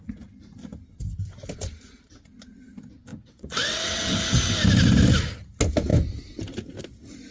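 Cordless drill-driver run for about two seconds, its motor winding up in pitch and then holding, heaviest near the end as it drives a screw, followed by a few knocks as the tool is handled and set down.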